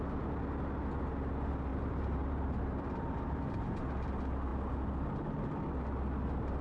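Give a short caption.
Steady road and wind noise from a vehicle driving at highway speed, with a low engine hum whose pitch shifts slightly now and then.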